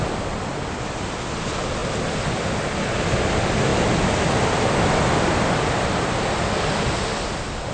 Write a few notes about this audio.
Sound of the waves, Zoom H6 XY + Rode NT4